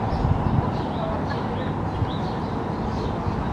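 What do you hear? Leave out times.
Small birds chirping over and over, short high chirps above a steady outdoor background hiss.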